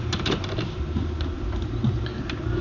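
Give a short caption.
Irregular clicking and tapping of a computer keyboard and mouse, over a low steady background hum.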